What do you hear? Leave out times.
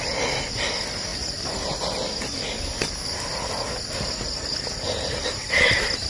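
Steady high-pitched insect chirring, like crickets, from roadside grass and trees.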